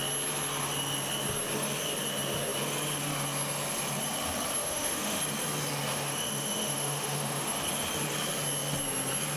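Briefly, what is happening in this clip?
Dyson DC15 The Ball upright bagless vacuum cleaner running steadily on carpet: a high whine over rushing air, with a low hum that fades and comes back several times as it is pushed about.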